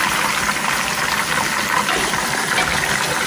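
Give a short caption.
Chicken kebab pieces deep-frying in hot oil, a steady sizzle and bubbling, as a wire-mesh skimmer lifts them out of the pan.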